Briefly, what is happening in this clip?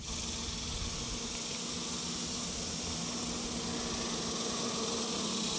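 Steady outdoor background of a low traffic-like hum with an insect buzz over it, and a few sharp clicks.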